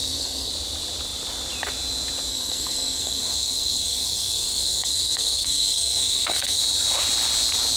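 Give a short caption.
A steady, high buzzing insect chorus in the woods that slowly swells and fades, with a few scattered sharp clicks.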